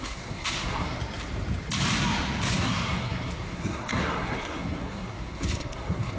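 Sharp knocks and thuds from an armed exhibition drill platoon working drill rifles: rifles slapped and struck and heels stomped on a concrete floor, echoing in a large hall. The two loudest come about one and a half seconds in and under a second later, with lighter knocks after.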